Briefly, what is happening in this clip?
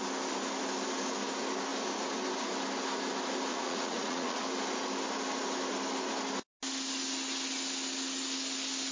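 Steady rush of air with a constant hum from the paint booth's ventilation, and a gravity-feed paint spray gun hissing as it sprays paint, growing brighter in short spells while the trigger is pulled.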